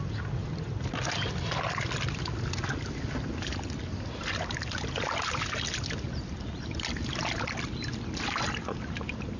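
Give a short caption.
Hands digging and pressing through wet mud and shallow water.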